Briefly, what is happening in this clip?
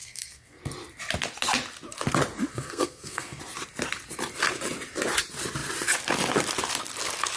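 Cardboard-and-plastic packaging being opened: scattered scraping and tearing as a utility knife slits the packing tape and the box is opened.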